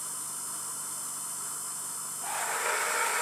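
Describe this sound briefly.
Emco F1 CNC milling machine drilling a cast iron backplate: a steady machine hum.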